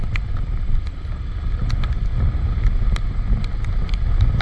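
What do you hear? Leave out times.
Riding noise from a Honda Supra GTR 150 motorcycle on a wet road in the rain: a steady low rumble of wind and road noise on the microphone, with scattered sharp ticks.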